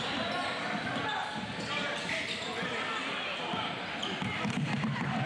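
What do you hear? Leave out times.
Gym game sound: a basketball dribbling and bouncing on a hardwood court under steady overlapping chatter and shouts from players and spectators, echoing in a large hall.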